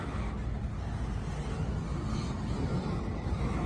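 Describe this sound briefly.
Double-stack intermodal freight train's well cars rolling past close by: a steady rumble of steel wheels on the rails.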